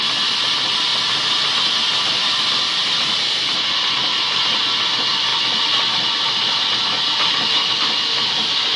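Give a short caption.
Sawmill band saw running and cutting through rain tree wood, a loud, steady hissing machine noise.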